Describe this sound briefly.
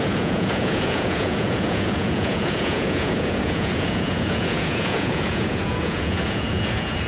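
New York City Subway Kawasaki R160B train pulling into an elevated station.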